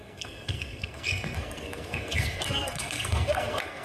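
Table tennis ball clicking off bats and the table at an irregular pace, with a few short squeaks and low thuds.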